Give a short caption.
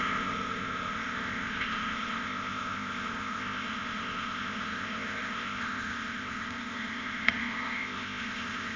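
ATV engine running at a steady cruising speed while riding a snowy trail, heard up close from a camera mounted on the machine. A few brief sharp knocks cut through it.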